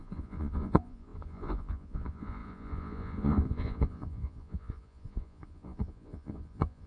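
Salsa Timberjack mountain bike rolling over a gravel and sand trail: tyre rumble with frequent sharp clicks and rattles from the bike jolting over bumps, the loudest knock about a second in.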